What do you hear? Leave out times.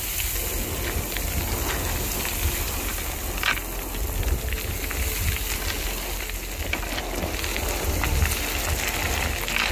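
Hiking boots crunching and sliding step by step down loose scree, with gravel and rock chips rattling underfoot and a sharper click of stone now and then.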